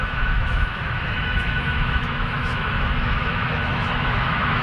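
Antonov An-124's four D-18T turbofan engines running as the aircraft moves along the runway: a steady jet noise with a low rumble and a constant high whine.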